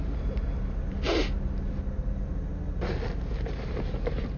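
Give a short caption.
Steady low hum of a car cabin, with several short sniffs and breaths from a passenger sniffling.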